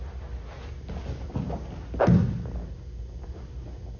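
Bodies grappling on a foam mat: soft scuffling and shifting, with one loud thud about two seconds in as a body lands on the mat.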